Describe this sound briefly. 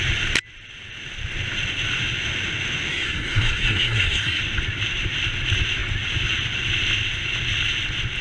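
Mountain bike rolling downhill over a rough track and trail, heard from a helmet camera: a steady high hiss that builds with speed, over irregular low knocks and rumble from the ground.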